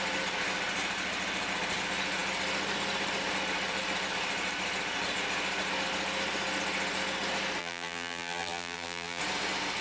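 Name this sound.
sawmill engine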